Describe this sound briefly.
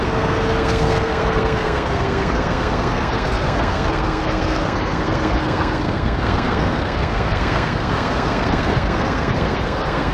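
Steady rushing hiss of wind on the microphone, with the thin, steady whine of an electric RC plane's motor and propeller high overhead.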